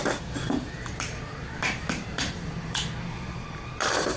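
Thin clear plastic bottle crackling as it is squeezed by hand to force gel out: a run of sharp clicks, several a second apart, with a denser burst of crackling about four seconds in.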